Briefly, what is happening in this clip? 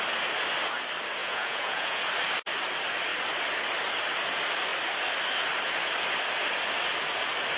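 Rough, storm-driven sea: a steady, dense rush of breaking waves and surf.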